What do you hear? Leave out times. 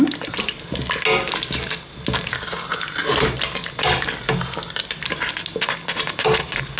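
A wooden spoon stirring thick peanut sauce with leaves in a stainless steel pot. Irregular knocks and scrapes of the spoon against the pot's side and bottom ring out.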